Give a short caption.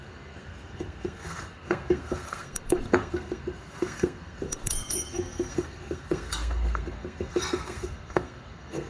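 A knife blade scraping and tapping against the inside of an aluminium ring cake pan in a run of short strokes, metal on metal, loosening the baked cake from the pan's sides and centre tube before it is turned out.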